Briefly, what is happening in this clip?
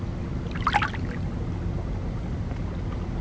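Sea ambience at a pebble shore.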